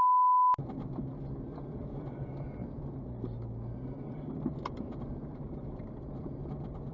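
A loud steady beep at one pitch, a censor bleep, cuts off about half a second in. After it comes a four-wheel drive's engine running steadily as it climbs a dirt forest track, heard from inside the cabin, with one sharp click about four and a half seconds in.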